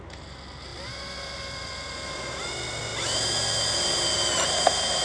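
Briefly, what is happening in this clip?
Cordless drill with a small twist bit boring through thin sheet metal.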